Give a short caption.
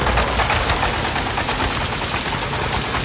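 Heavy rain pouring down.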